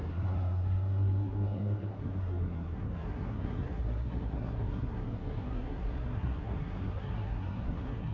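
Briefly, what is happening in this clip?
Steady low rumble of city road traffic.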